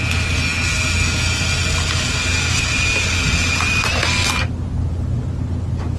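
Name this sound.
instant camera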